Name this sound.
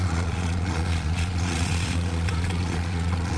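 truck engine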